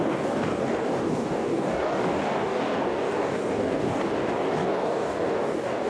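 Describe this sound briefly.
Rough sea surf breaking and washing up a sandy beach in strong wind, a continuous roar of water that swells and eases as the waves come in, with wind blowing on the microphone.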